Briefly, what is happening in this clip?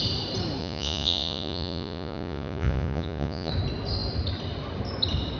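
Basketball game play on a court: a ball bouncing, with many short, high-pitched sneaker squeaks on the floor and players calling out.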